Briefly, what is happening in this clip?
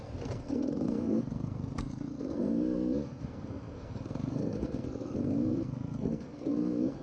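KTM EXC 300 TPI two-stroke single-cylinder enduro engine under way off-road.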